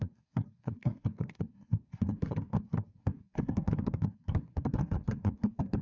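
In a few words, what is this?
knocking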